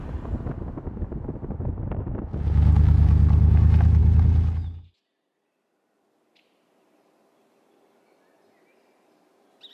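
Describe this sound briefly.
Kia Stinger GT1's 3.3-litre twin-turbo V6 and road noise while driving.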